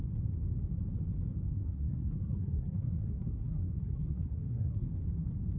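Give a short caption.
Cabin noise in a Boeing 787-9 during the takeoff roll and liftoff: a steady, deep rumble of the engines at takeoff thrust and the wheels on the runway.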